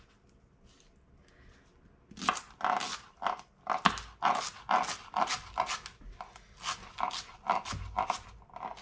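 A knife chopping carrots and leek, a steady run of sharp cuts at roughly two to three a second, starting about two seconds in.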